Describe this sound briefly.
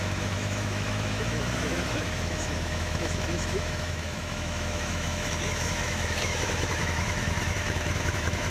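Motorcycle engines idling with a steady low hum.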